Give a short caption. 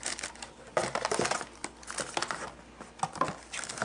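Packaging being unwrapped and handled: a plastic bag crinkling and cardboard and paper rustling in irregular bursts, with a few sharp clicks.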